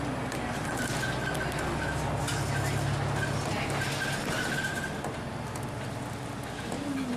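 City bus engine running as the bus drives, heard from inside the cabin, with short clicks and rattles over it. The engine hum eases off about four and a half seconds in.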